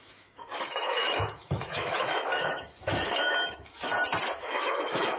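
Aluminium pots clattering and scraping on the floor in several bouts, with a thin metallic ringing over the knocks.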